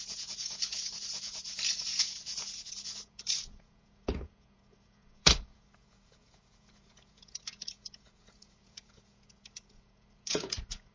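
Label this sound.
seasoning meat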